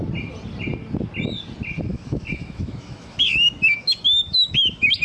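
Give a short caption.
Oriental magpie-robin singing in four phrases, each a burst of quick rising and falling whistled notes that ends in a run of short repeated notes.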